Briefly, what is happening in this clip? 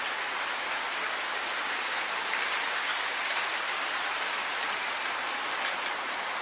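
Wind rustling through tree leaves.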